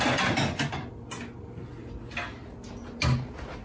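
Clattery handling noise in the first second, then quiet room tone and a single sharp knock a little after three seconds in.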